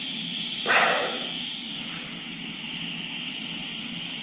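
Butane pencil torch flame hissing steadily as it heats solder into a crack in a brass carburetor float. About a second in comes one short, louder sound that fades within half a second.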